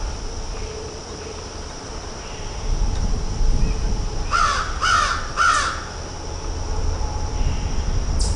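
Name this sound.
crow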